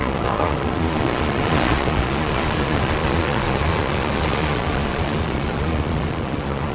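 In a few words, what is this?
ocean waves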